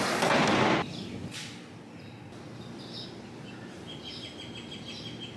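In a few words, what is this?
sliding door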